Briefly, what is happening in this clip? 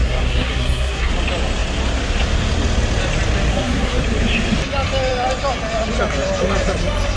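A vehicle engine running, a low steady rumble, with people talking in the background.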